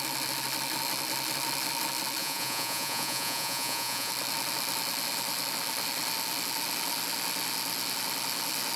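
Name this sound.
electric motor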